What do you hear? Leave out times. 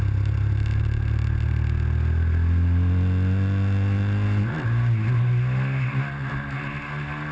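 KTM 990 SMR's V-twin engine under way on the road, its pitch drifting up and down through each gear and dropping sharply at several gear changes.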